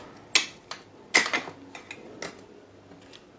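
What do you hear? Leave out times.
Irregular clicks, taps and knocks as a CRT television's circuit board is handled and worked loose in its chassis.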